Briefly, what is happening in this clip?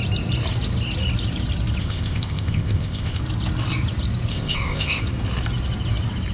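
Scrubland ambience: birds calling in repeated short chirps over a steady high whine and a low steady rumble.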